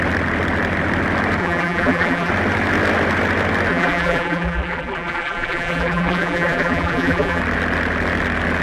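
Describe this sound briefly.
MWfly B25L 150 hp aero engine and propeller running steadily at taxi power, heard close up from the airframe.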